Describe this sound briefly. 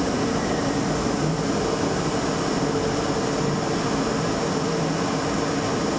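New York City subway train running along a station platform, heard from inside the front car: steady wheel-and-rail running noise with a held motor hum.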